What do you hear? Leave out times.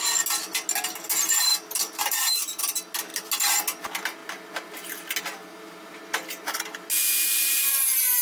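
Metal being worked by hand in a vise: harsh rasping and scraping strokes of a file or saw on steel, in bursts with short pauses, with a wavering high squeal at times.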